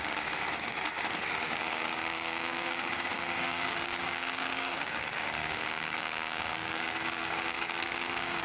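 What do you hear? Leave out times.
2015 Yamaha R3's 321cc parallel-twin engine, fitted with an aftermarket muffler, pulling hard at racing speed: its pitch climbs and drops sharply at gear changes several times. Heavy wind rush runs under it.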